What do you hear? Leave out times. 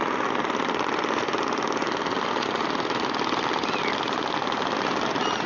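Small boat engine running steadily with a fast, even putter, from motor sampans crossing the river.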